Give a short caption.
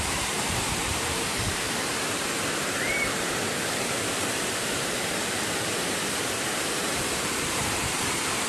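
Waterfall: a steady, even rush of falling water.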